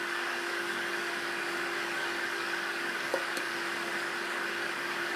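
Small 12-volt cooling fan on a Peltier module's heatsink running steadily: an even whir with a constant hum. One light click about halfway through.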